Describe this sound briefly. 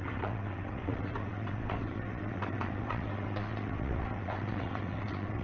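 Keys of a Thermaltake Challenger membrane gaming keyboard being pressed by hand, giving a scattered series of soft, irregular clicks.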